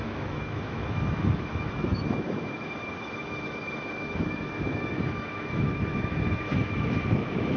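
Electric multiple unit pulling away on its tracks: a rumble of wheels on rail with a steady high whine from the traction equipment. A second, lower whine joins about two and a half seconds in.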